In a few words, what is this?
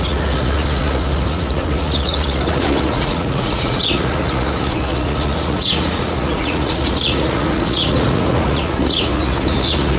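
bird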